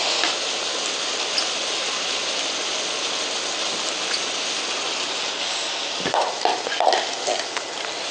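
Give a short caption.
Fish cake strips, carrot and onion frying in oil in a pan, sizzling.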